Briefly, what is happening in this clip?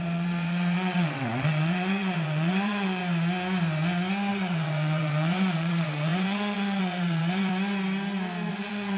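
Chainsaw engine running at high speed, its pitch stepping and wavering.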